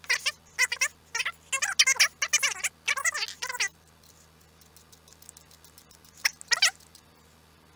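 A 3D-printed plastic part squeaking against a metal bolt as it is twisted on by hand: a quick run of short, high squeaks over the first half, then two more near the end.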